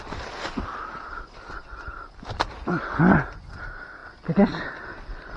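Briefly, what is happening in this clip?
A person running and pushing through dense forest undergrowth: leaves and branches rustling and snapping, with footfalls and sharp knocks throughout, and short breathy grunts from the runner now and then. A steady insect drone sits underneath.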